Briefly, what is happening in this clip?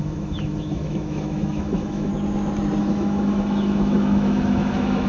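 A black drum drumming out of water while it is handled in the net.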